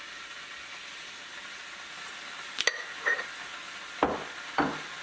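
Gooseneck kettle heating toward the boil with a steady hiss, and about four light knocks and clinks in the second half as items are set down around a treat plate.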